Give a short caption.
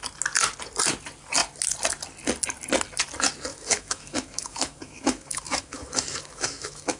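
Crisp crunching as a raw water spinach (morning glory) stalk is bitten and chewed.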